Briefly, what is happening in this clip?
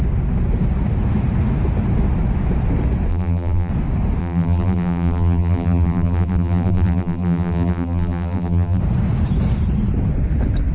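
Steady, heavy wind buffeting on the microphone of a DN iceboat sailing fast over smooth lake ice, mixed with the low rumble of its steel runners on the ice.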